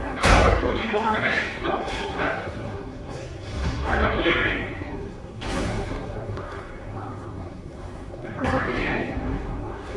Ram Auction, Shetland Marts, Shetland Islands, UK - Ram Auction, Shetland Wool Week, 2013
This is the sound of rams being auctioned off after the Shetland Flock Book. The Flock Book is when crofters in Shetland bring their rams to the auction house to be judged and shown and entered into the flock book for the breed. This keeps a record of the genetic lines, and promotes the Shetland breed of sheep. After seeing all the available animals, crofters bid on new rams to put to their ewes over the winter, and sell their own best animals to other folks looking to do the same. It's an amazing opportunity to see some really fine examples of Shetland sheep, and the auction has an extraordinary and beautiful rhythm to it. It's also FAST! It's all about figuring out which rams will improve your flock and so the really good ones that have great genes go for a lot of money.